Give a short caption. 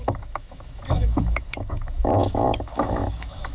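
Handling sounds of fishing from a kayak.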